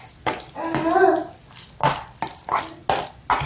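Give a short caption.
Metal fork stirring and scraping through saucy microwaved noodles in a cardboard takeaway box: a run of short, irregular wet clicks and scrapes.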